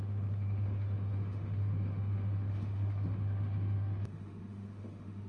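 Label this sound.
frying pan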